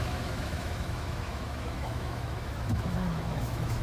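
Low, steady rumble of a car heard from inside the cabin as it creeps along at low speed, with a single short knock about three seconds in.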